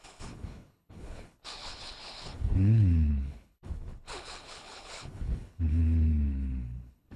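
A man breathing in deeply through a T-shirt held over his face, sniffing the fabric, with two long, low voiced exhales: the first about three seconds in, the second about six seconds in.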